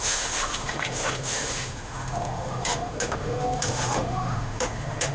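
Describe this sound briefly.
Metal spatula stirring sardines in sauce in a wok, scraping and knocking against the pan.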